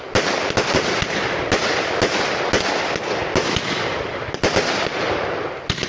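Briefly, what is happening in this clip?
Aerial fireworks going off in quick succession.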